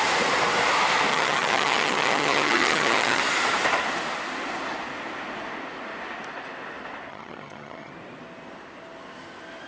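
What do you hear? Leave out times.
Seibu 6000-series electric train (set 6117F) running through a station at speed without stopping.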